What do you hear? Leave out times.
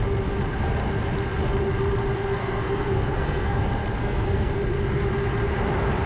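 Wind noise on a GoPro's microphone while cycling along a road, with a steady hum under it. Cars pass by a few times.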